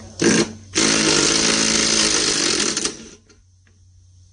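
A small motor-driven machine gives a short burst, then runs loudly for about two seconds and stops.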